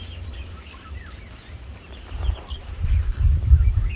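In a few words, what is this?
birds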